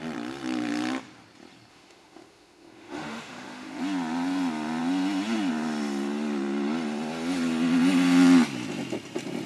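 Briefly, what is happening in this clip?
Small motocross bike's engine revving up and down as it is ridden through the turns of a dirt track, its pitch rising and falling with each throttle change.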